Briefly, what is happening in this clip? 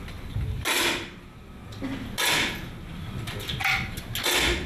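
Pneumatic 10 m match air rifles firing competition shots one after another.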